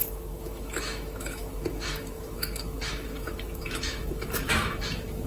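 A person chewing a mouthful of soft, stodgy carrot mug cake, with short irregular mouth noises.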